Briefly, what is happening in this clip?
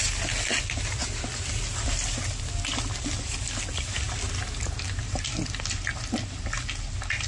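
Three-week-old Basset Hound puppies lapping and slurping soft puppy mush from a stainless steel saucer feeder: an uneven run of smacking clicks from several mouths at once.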